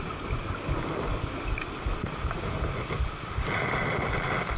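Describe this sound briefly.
Wind buffeting the camera microphone as a low rumble.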